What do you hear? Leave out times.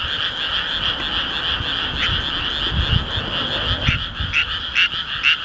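Frogs calling in a chorus of pulsed croaks that runs throughout.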